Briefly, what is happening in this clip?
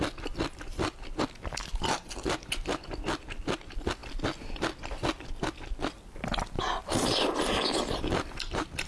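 Close-miked crunching and chewing of spring bamboo shoots, a dense run of crisp crackles from bites and mastication, mixed with the fibrous tearing of shoots peeled apart by hand.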